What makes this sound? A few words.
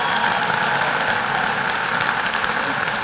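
crowd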